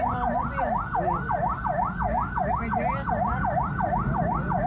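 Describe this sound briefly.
Ambulance siren in a fast yelp.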